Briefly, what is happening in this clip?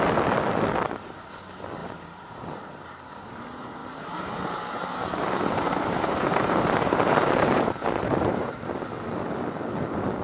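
Ski-Doo snowmobile engine and track running along a snowy trail.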